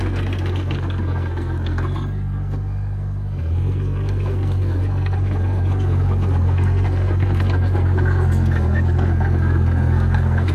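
Komatsu D20P bulldozer's diesel engine running steadily. It eases off briefly about two and a half seconds in, then picks up again and slowly grows louder.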